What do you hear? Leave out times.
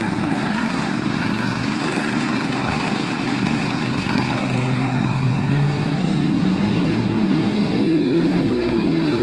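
Suzuki Samurai mud truck with a swapped-in Chevy V8 revving hard through a mud bog pit.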